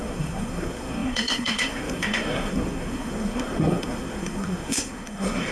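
Sharp clicks of a handheld disposable lighter being flicked: a quick cluster of clicks about a second in, and one crisp click about four and a half seconds in, over a low room hum.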